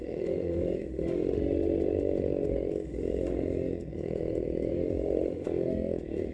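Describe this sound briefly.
Small single-cylinder engine of an automatic-scooter-based trail bike running hard under load on a steep dirt trail.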